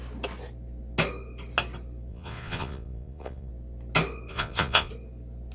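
Glass canning jars clinking and knocking as they are set onto metal wire shelving: a string of separate clinks, two of them ringing briefly, over a steady low hum.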